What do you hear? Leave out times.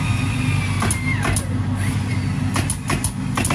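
Pneumatic upholstery staple gun firing single sharp shots into a fabric-covered sofa cushion.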